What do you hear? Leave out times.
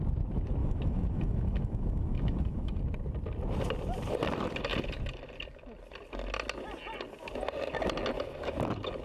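Steady rush of airflow over the hang glider's camera microphone during the final glide.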